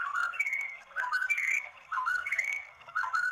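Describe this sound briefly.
White-rumped shama (murai batu) singing.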